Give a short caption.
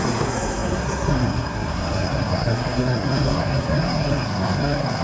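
A machine running steadily.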